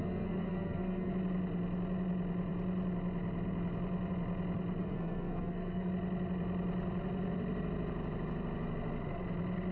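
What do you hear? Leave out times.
Sand rail dune buggy's engine running steadily while driving over sand.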